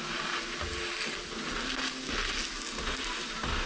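Pizza Pops frying in olive oil in a nonstick skillet, sizzling faintly, with a few light clicks and scrapes of a plastic spatula against the pan.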